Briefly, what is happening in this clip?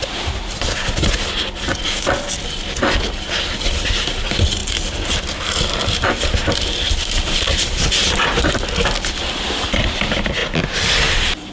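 Hands fitting fabric padding onto a welding helmet's plastic headband.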